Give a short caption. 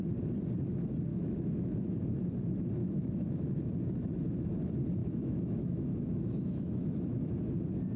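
Steady low cabin roar of a Boeing 737-800 climbing out after takeoff: its CFM56-7B turbofan engines and rushing airflow, heard inside the passenger cabin.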